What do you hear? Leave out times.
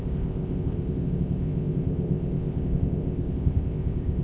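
Automatic car wash air-dryer blowers running, a loud, steady rush of air over the car, heard from inside the cabin.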